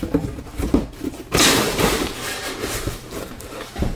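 Cardboard sliding and scraping against cardboard as a corrugated insert is worked out of a shipping box, with a few light knocks, one loud rasping scrape about one and a half seconds in, and a soft thump near the end.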